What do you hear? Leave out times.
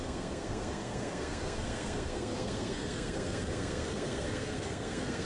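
Whitewater of a mountain river rushing over and around boulders.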